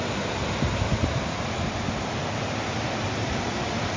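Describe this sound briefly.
Steady rush of a rocky forest stream tumbling over boulders in small cascades.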